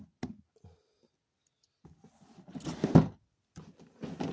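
Cardboard box and packaging being handled and shifted: a few light knocks, then two stretches of rustling and scraping, with a thump about three seconds in as the box is moved.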